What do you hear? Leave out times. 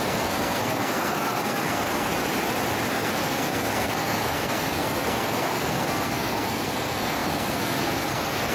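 Muddy floodwater rushing fast down a channel, a steady, unbroken wash of moving-water noise that never lets up.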